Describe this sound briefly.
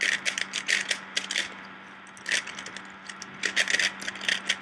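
Rubik's Cube being turned fast by hand while being solved: the plastic layers clack in quick runs of turns, with a couple of brief pauses.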